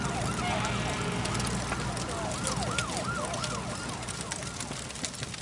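A siren warbling quickly, its pitch rising and falling about three to four times a second, over a low steady drone, fading out near the end.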